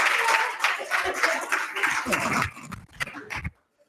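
Audience clapping, with voices mixed in. It thins out and stops about three and a half seconds in.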